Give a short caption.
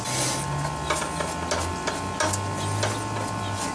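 Hand-tool work on a small engine: scattered sharp metal clicks and taps as a nut driver fits and tightens screws on the engine's cover, over a low steady hum.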